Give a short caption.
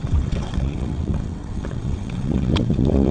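Wind buffeting the microphone in gusts over small waves lapping at a kayak's hull, with a couple of light knocks.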